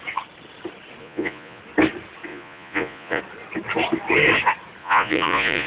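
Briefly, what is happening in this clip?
Slovak Cuvac dogs, an adult and a puppy, making short, irregular play-fight noises as they wrestle, with brief pauses in between.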